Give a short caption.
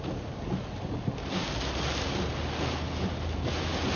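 Heavy rain pelting a car's roof and windshield, heard from inside the moving car as a loud, steady hiss that swells several times.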